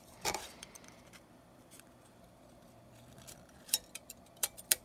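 Thin aluminium beer-can sheet and scissors being handled: a brief crinkle about half a second in, then a few light, sharp metallic clicks in the second half.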